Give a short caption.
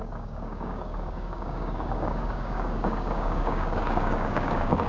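Honda Odyssey RB1 minivan's 2.4-litre four-cylinder engine running as the van rolls slowly past over a gravel driveway, with the tyres crunching on the stones.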